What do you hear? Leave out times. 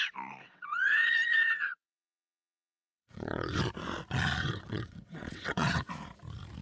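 A run of animal calls in three parts. First come high, wavering calls.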